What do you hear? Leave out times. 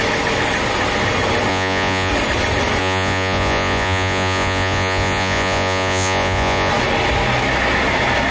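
Band sawmill running, its blade cutting lengthwise through a teak log: a loud, steady mechanical noise of motor and blade in the wood.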